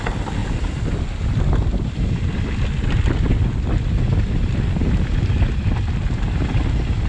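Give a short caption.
Wind buffeting the microphone of a bike-mounted or helmet camera on a moving mountain bike, with the rumble of the ride underneath.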